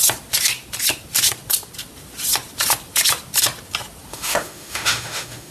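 A deck of Sibilla oracle cards being shuffled by hand: a quick, irregular run of about fifteen crisp card flicks over five seconds.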